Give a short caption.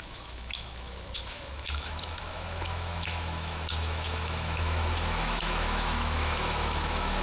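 A person eating rice with the fingers: chewing and mouth noises.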